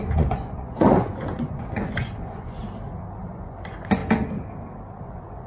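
Handling clatter on a work table: a few sharp clicks and knocks as cable wires and a screwdriver are picked up and moved, about half a second in, about one and a half seconds in, and a quick pair about three and a half seconds in.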